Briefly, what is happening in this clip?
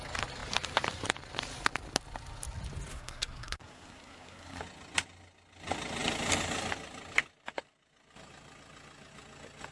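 A car tyre rolling slowly over household items and crushing them, one after another: a cardboard box, plastic cups and a plastic bottle, with crunching and sharp cracks. The car's engine runs low underneath.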